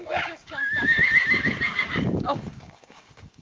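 Liver chestnut stallion whinnying once, about half a second in: a loud, quavering call of about a second and a half that rises slightly in pitch, over the thud of his hooves on the dirt.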